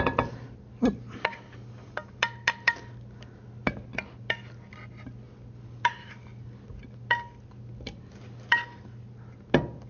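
Wooden spatula and non-stick frying pan knocking and clinking against each other and a ceramic platter as glazed tofu slices are lifted out: scattered sharp taps and clinks, some ringing briefly.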